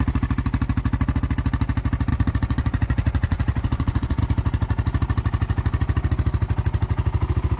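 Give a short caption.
2008 Honda TRX700XX's single-cylinder four-stroke engine, big-bored to 727cc with a Hot Cams stage 2 camshaft and a Barker's full performance exhaust, idling steadily just after a cold first start.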